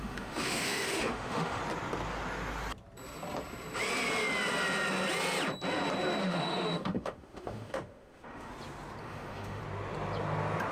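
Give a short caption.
Cordless drill-driver driving screws to fit concealed cabinet hinges, in about five separate bursts whose whine rises and falls in pitch as the trigger is worked. Clicks and knocks of handling the hinges and doors come between the bursts.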